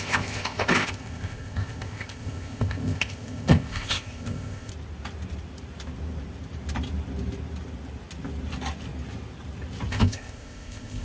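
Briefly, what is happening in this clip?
Dry firewood branches being snapped by hand and fed into a clay tandoor oven.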